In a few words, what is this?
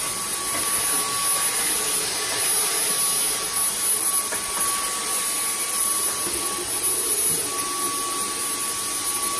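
vacuum cleaner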